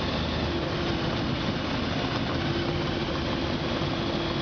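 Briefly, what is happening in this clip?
Single-engine light aircraft's piston engine and propeller running steadily while taxiing, heard from inside the cockpit.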